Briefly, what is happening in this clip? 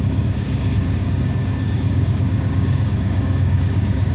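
Loaded coal train rolling past, its hopper cars giving a steady rumble.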